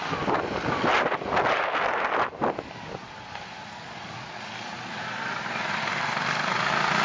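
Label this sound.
lawn mower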